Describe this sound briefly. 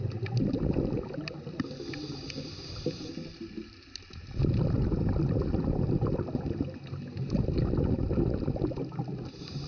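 A scuba diver breathing through a regulator, heard underwater through the camera housing: long spells of bubbling exhalation alternate with short hisses of inhalation, four breaths in all.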